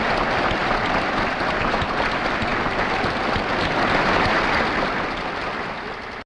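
A crowd applauding, many hands clapping, fading slightly in the last second or so and then cutting off abruptly near the end.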